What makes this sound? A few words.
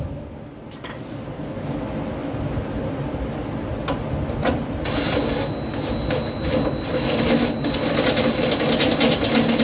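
hammer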